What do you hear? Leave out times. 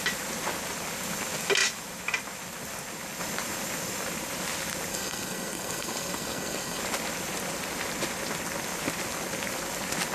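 Food frying in hot oil, a loud sizzling hiss that swells and fades.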